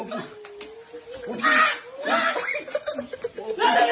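Men's voices laughing and crying out during a playful tussle. A single held, slightly wavering tone runs through the first second or so, then louder bursts of voice follow.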